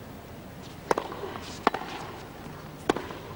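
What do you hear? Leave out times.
Tennis ball struck by rackets in a rally on a hard court: four sharp pocks.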